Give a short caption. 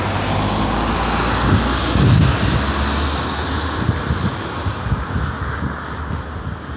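A vehicle passing by.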